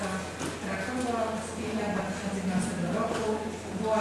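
A woman speaking continuously through the hall's microphone system, with a steady low hum beneath the voice.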